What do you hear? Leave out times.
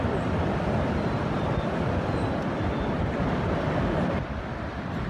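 Steady rush of white water from the Lachine Rapids of the St. Lawrence River.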